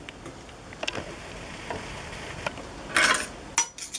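Light clicks and a short scraping rustle about three seconds in, from a Juki LU-562 walking-foot industrial sewing machine as it is turned over by hand to pick up the bobbin thread and the thread is drawn up through the needle plate.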